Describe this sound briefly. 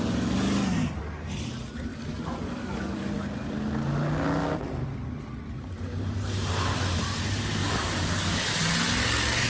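Several cars accelerating hard away from a start line one after another, their engines revving up in pitch as they pull away.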